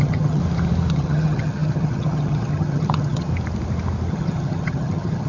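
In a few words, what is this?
cat eating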